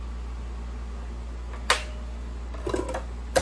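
A DVD being set into a portable Blu-ray player's top-loading disc tray by hand, heard as sharp plastic clicks: one about halfway, a short cluster of small clicks soon after, and another near the end as the disc is pressed onto the spindle. A steady low hum runs underneath.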